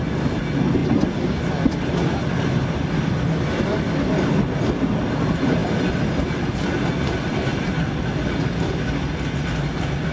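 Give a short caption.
A train running slowly along the track with a steady low rumble.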